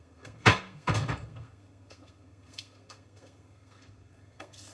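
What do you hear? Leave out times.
Kitchen clatter: sharp knocks and clinks of utensils and crockery.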